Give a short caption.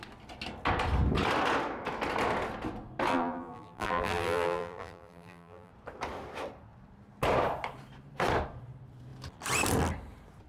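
A string of thunks and metallic knocks from steel standing seam roof panels being walked on, set in place and fastened down.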